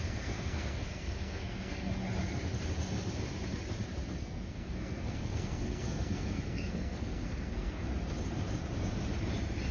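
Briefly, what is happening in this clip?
Freight train of tank cars and covered hoppers rolling past close by: a steady, loud rumble of steel wheels on the rails, with repeated clicks.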